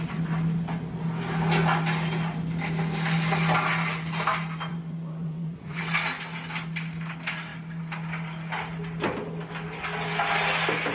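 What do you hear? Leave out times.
Inclined-drum shot blasting machine running with a steady motor hum, while small metal parts clatter and tumble in the rotating drum in repeated spells.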